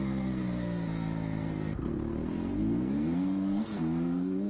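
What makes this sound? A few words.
motorcycle engine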